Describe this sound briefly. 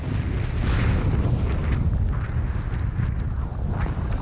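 Airflow buffeting the camera's microphone during a tandem paraglider flight: a loud, rough rumble that rises and falls with the gusts.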